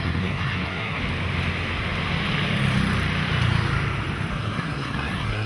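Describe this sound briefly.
Street traffic of motor scooters riding past.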